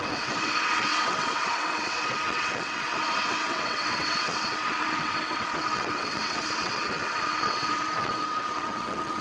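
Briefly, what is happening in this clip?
Airbus A330's twin jet engines running at low taxi power, a steady hum with a high whine.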